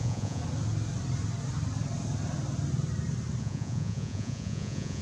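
Steady low rumble of road traffic with nothing standing out, fairly loud.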